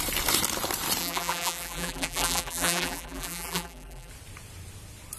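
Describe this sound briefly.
Plastic sack crinkling and rustling as sweet potatoes are tipped out of it into a steel plate.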